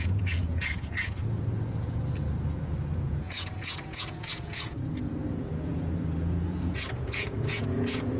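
Hand ratchet with a T40 Torx bit backing out the camshaft thrust plate bolts: three runs of five or six sharp clicks, about three a second, with pauses between them.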